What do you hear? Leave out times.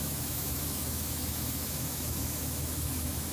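Steady hiss of a gravity-feed spray gun's compressed air as it sprays paint, over the constant low hum and rush of the spray booth's ventilation.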